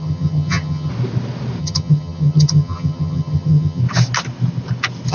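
Computer mouse clicks, single and in quick pairs, scattered through and bunched near the end, made while trimming lines in CAD software. A faint low hum runs underneath.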